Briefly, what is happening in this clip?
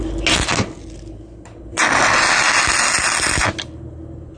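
Electric arc welding on a steel door.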